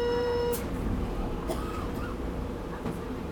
Soundscapes > Urban
Public address system announcing arrival to División del Norte train station in Guadalajara, México.